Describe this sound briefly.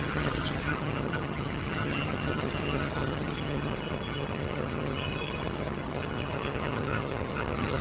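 Steady traffic noise from a busy multi-lane city avenue: a low rumble of passing vehicles.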